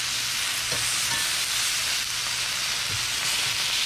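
Pieces of venison backstrap searing in a very hot cast-iron skillet, a steady sizzle, with a few faint knocks as the pieces are turned with metal tongs.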